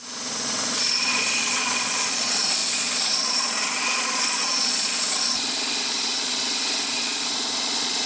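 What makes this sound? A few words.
belt grinder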